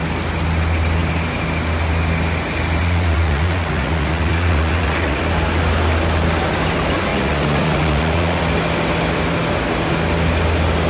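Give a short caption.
Gondola lift station machinery running with a steady low hum and a faint high whine.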